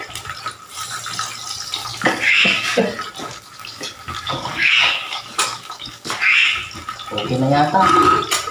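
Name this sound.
frying egg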